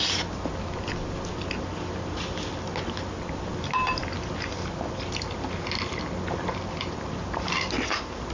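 Close-miked chewing and mouth noises of a person eating: soft wet smacks and small clicks, coming more often in the last few seconds.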